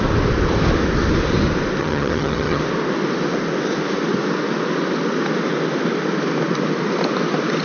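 Steady rush of river water flowing over rapids, with wind buffeting the microphone for the first couple of seconds.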